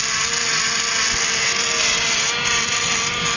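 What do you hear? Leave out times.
Robotic gas-shielded wire-feed (MIG/MAG) welding arc making a steady hiss as the torch runs a seam on a steel bucket, over a steady pitched machine hum.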